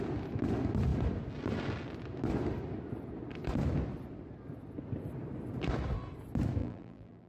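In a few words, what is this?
fireworks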